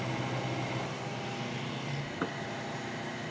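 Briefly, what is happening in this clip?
Vertical milling machine running.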